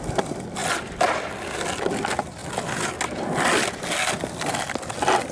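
Skateboard wheels rolling over rough asphalt, a gritty rumble broken by repeated scrapes and knocks of the board.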